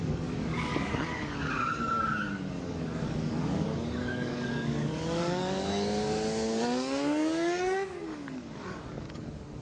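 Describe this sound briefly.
Yamaha sport bike engine revving, its pitch rising and falling again and again as the throttle is worked to hold wheelies.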